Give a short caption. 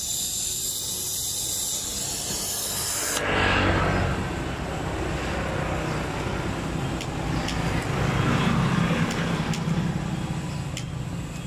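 Brazing torch flame hissing steadily against copper pipe on an air-conditioner compressor.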